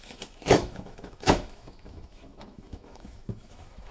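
A cardboard shipping box being handled and opened, with rustling, scraping and small clicks. There are two loud scraping strokes about a second in, under a second apart, and more rustling near the end, picked up close on a clip-on microphone.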